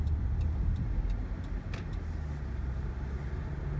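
Steady low road and engine rumble inside a moving car's cabin, with the turn signal ticking about three times a second until it stops a little under two seconds in.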